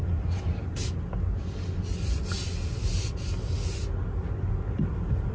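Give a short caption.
Low, steady rumble inside a car cabin as the car moves off slowly.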